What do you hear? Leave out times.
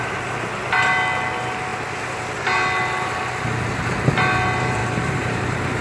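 The church clock's hour bell, a bronze bell tuned to a slightly sharp G-flat and cast by Luigi Magni of Lucca around 1951, struck by its hammer while hanging still.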